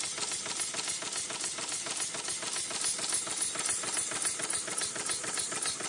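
Simpson Strickland tandem quadruple-expansion marine steam engine running at speed, its valve gear and cranks making a rapid, even mechanical clatter.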